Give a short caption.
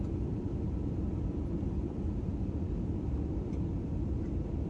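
Steady low rumble of jet engines and airflow inside the cabin of an Airbus A320-family airliner during its landing.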